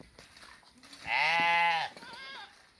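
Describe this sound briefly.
A young fat-tailed dumba sheep bleating.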